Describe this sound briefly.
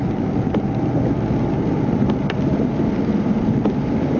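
A steady low rumble with a few faint clicks scattered through it.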